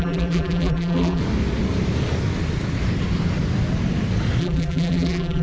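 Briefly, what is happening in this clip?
Heavy road traffic.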